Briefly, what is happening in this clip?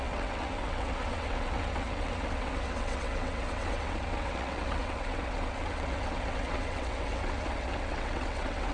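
Caterpillar D6D crawler's 10.5-litre 3306T six-cylinder turbo-diesel running steadily under load, pulling a trailed five-leg subsoiler through stubble.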